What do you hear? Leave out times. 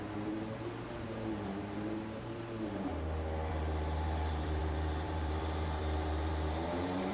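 Audi RS3 2.5 TFSI inline five-cylinder with an IROZ IMS850 big turbo, running on a hub dyno during a tuning power run.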